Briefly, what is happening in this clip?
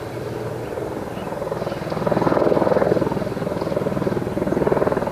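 Historic He 2/2 electric rack locomotive and its coaches on the 800 mm Schynige Platte rack railway, running out of a tunnel with a steady mechanical rumble and clatter from the cog drive.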